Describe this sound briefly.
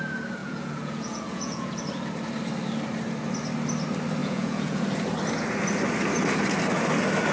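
Miniature park train approaching and passing close by.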